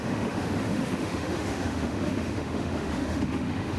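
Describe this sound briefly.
Double-stack intermodal container cars rolling past on steel wheels over the rails, a steady low rolling noise.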